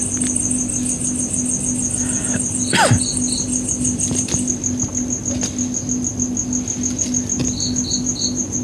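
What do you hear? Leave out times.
Crickets chirping: a steady, fast-pulsing high trill.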